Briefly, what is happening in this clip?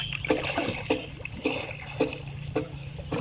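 Pond water splashing and sloshing as a person swims and ducks under to feel for fish by hand, in short irregular splashes.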